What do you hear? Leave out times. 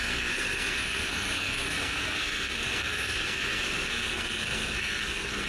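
Ducati Multistrada 620's air-cooled L-twin engine running under steady wind rush on the camera microphone, its pitch rising and falling with the throttle.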